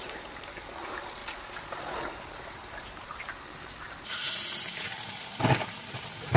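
Hot oil sizzling with light crackles around sliced plantains frying in a cast-iron skillet. Two dull thumps sound near the end, about a second apart, louder than the sizzle.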